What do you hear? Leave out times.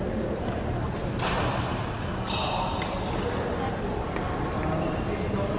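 Badminton doubles play on a hardwood gym court: sharp racket strikes on the shuttlecock and short, high sneaker squeaks on the floor.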